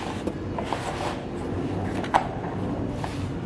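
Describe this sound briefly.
Takeout food boxes being opened and handled: a handful of sharp clicks and knocks of the pulp containers over a low steady background.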